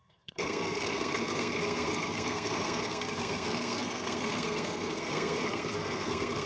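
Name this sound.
food chopper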